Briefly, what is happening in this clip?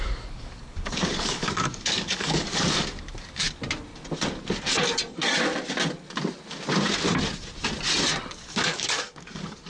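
Rummaging through debris in a steel dumpster: thin vented soffit panels and other scrap clatter and rattle, and cardboard scrapes, in an irregular run of knocks and bangs.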